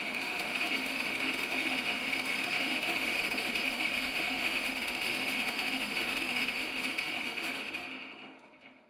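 Variable-speed mini metal lathe spinning a 4-jaw self-centering chuck at speed: a steady motor and gear whine. About seven and a half seconds in it winds down and fades as the spindle stops.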